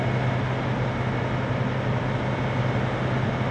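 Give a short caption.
Diesel power unit of a Vermeer D500x500 horizontal directional drill running steadily under hydraulic load while the rig's hydraulic legs slowly raise and tilt it. It is a constant low drone that does not change.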